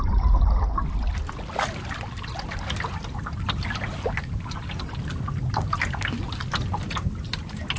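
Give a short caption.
Open lake water lapping and trickling, with many small sharp clicks and ticks.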